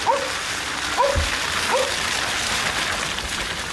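SEAT Leon hatchback rolling slowly over a wet, slushy lane: a steady hiss of tyres through slush, with a low thump about one and a half seconds in. Three short rising chirps sound in the first two seconds.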